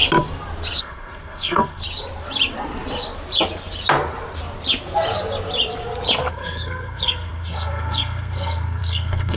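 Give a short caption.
Farmyard birdsong.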